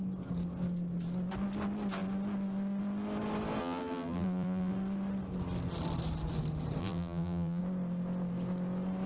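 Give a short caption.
Renault Clio 16V rally car's four-cylinder engine heard from inside the cabin at stage pace, its revs repeatedly climbing and falling back through gear changes and braking.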